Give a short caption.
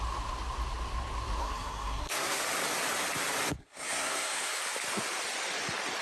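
Heavy tropical rain falling on forest foliage and a shelter roof: a steady hiss with scattered drips.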